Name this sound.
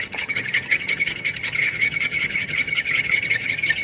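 fork whisking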